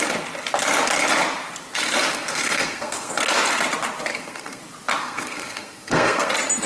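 Coiled-spring door stop being batted by a puppy, twanging about seven times at irregular intervals, each twang ringing on briefly with a metallic rattle.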